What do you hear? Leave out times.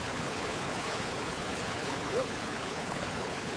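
Steady rush of ocean surf breaking along the beach.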